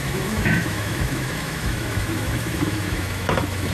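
Thick eggplant and egusi stew sizzling and simmering in a stainless steel pan, with a sharp knock about three and a half seconds in as cut mushrooms are tipped into the pan.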